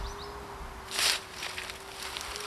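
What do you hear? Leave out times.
Garden fork digging and scraping through compost.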